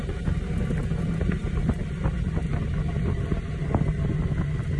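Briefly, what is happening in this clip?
Motorcycle engine running steadily at riding speed, with a steady low rumble of wind and road noise underneath.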